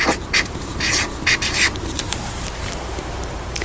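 Felt-tip marker writing on chart paper: a run of short strokes, about three a second, over the first two seconds, then fading to quiet rubbing and a couple of faint clicks near the end.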